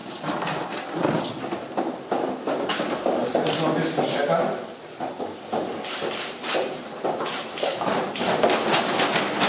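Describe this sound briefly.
A net bundle of wooden picture frames being dragged over a hard floor, scraping and clattering with many irregular knocks.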